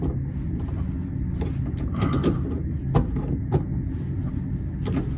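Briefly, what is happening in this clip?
Screwdriver working the lug screws of an electrical terminal block to check they are tight, giving scattered small metallic clicks and scrapes. A steady low machinery hum runs underneath.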